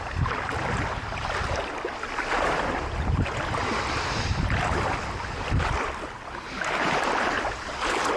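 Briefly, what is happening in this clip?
Shallow seawater sloshing and swishing around someone wading and sweeping a metal detector through it, in uneven swells, with a few low wind buffets on the microphone.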